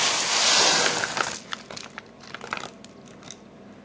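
Plastic bag of frozen peas and corn crinkling as it is tipped and the frozen vegetables pour out: a dense rustle for about a second and a half, then quieter scattered small ticks.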